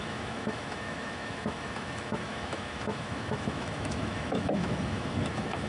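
Black spruce forest fire crackling: sharp pops and snaps about once a second over a steady low rush, with a loud cluster of cracks about four and a half seconds in.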